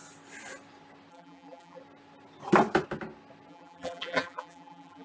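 Handling of packaging: two short bursts of plastic crinkling and knocking, the louder about three seconds in and another just past four seconds, over a faint steady hum.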